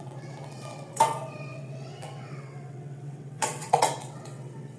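A few knocks of a stainless steel bowl being moved on a kitchen counter, one about a second in with a brief ring and two close together near four seconds, over a steady low hum.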